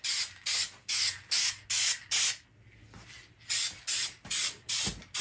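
Aerosol can of Dupli-Color Perfect Match white spray paint hissing in short, rapid bursts, about four a second: light misting passes for a first coat. The bursts stop for about a second near the middle, then start again.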